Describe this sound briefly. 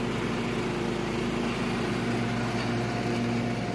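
Toro riding lawn tractor's engine running steadily at mowing speed while its deck cuts tall, thick grass.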